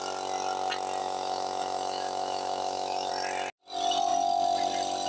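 Small portable electric air compressor running steadily as it pumps air into a tractor tyre. It drops out for an instant about three and a half seconds in, then carries on.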